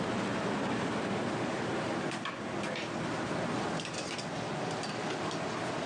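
Sharp metallic clinks and clanks as steel tongs knock together and a steel Blodgett oven door is handled and opened, over a steady rushing noise. The clinks come in two short clusters, a little past the middle and again about a second later.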